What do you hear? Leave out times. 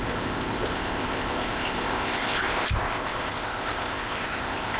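River water flowing steadily around a drift boat.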